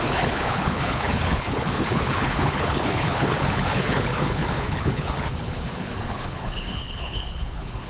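Small motorboat's engine running at low speed as the boat pulls away, mixed with wind on the microphone. The sound thins out about five and a half seconds in, and a short high tone follows.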